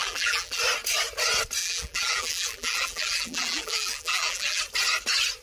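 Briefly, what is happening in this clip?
Cow being milked by hand into a plastic bucket.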